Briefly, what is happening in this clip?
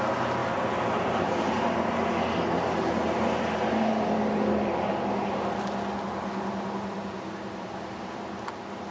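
A vehicle towing a boat trailer drives by on the highway.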